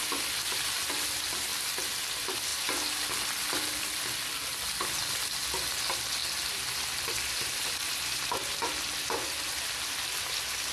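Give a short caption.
Garlic, onion and tomatoes sizzling in hot oil in a metal wok, with a wooden spatula scraping and tapping against the pan as they are stirred. The sizzle is a steady hiss, broken by scattered sharp taps of the spatula.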